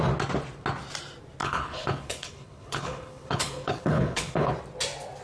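Heavy butcher's cleaver chopping goat meat on a wooden log chopping block: a dozen or so sharp strikes, irregular, about two to three a second.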